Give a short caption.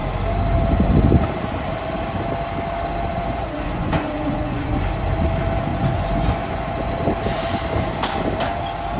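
Side-loader garbage truck's diesel engine running while its hydraulic arm works, with a steady whine that starts and stops several times.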